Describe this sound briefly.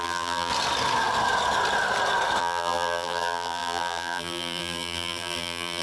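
Small live-steam locomotives on a 16mm-scale garden railway running past, their wheels rattling on the rails with the hiss and chuff of steam. The sound grows louder as a train comes close and fades as it moves away, several times.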